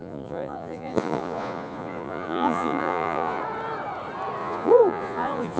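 A single sharp crack of a starter's pistol about a second in, over the talk of a crowd of athletes and spectators. The voices swell after the shot, and one voice calls out loudly near the end.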